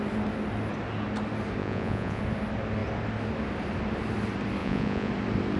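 Steady low drone of distant city traffic.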